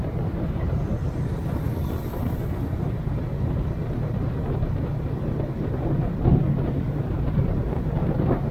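A vehicle running at a steady speed, its engine hum under steady road and wind rumble, with one brief knock about six seconds in.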